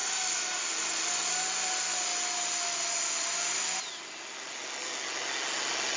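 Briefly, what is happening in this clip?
Farm stock diesel tractor pulling a weight-transfer sled at full throttle.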